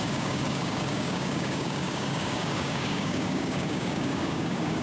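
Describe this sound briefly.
Tour helicopter running, a loud, steady drone of engine and rotor noise.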